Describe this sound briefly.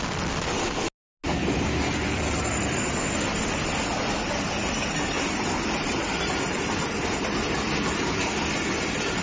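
Steady rumble and wind rush of a moving passenger train, heard from an open coach doorway.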